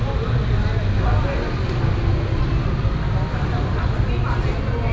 田中公有零售市場, Tianzhong Township - At the corner of the market
in the traditional market, Traffic sound
Changhua County, Taiwan, 6 April